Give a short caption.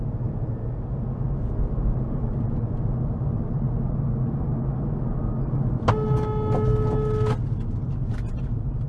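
Steady road and engine noise inside a moving car's cabin.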